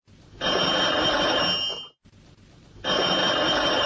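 Old-style telephone bell ringing twice, each ring about a second and a half long with a pause of about a second between.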